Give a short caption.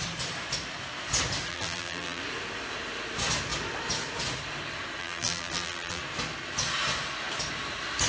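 Automatic piston filling and capping line running.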